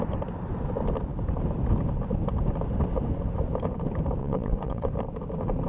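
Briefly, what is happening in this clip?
Wind buffeting an action camera's microphone while the bicycle it rides on is moving: a loud, steady rumble with little above the low and middle range.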